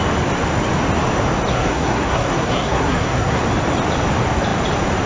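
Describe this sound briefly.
Steady outdoor background noise: an even hiss with faint high insect sounds and a few soft ticks.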